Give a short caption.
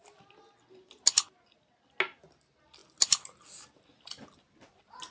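Close-miked chewing of duck meat in curry, with wet smacking and several sharp clicks as meat is pulled off the bone.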